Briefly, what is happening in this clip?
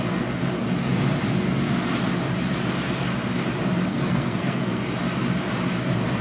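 Room air conditioner running: a steady hum with a rush of air.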